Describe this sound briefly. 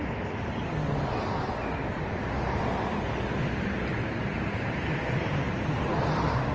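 Steady vehicle rumble with a broad noisy hiss, swelling slightly a few times.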